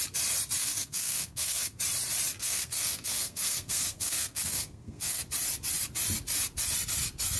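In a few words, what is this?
spray can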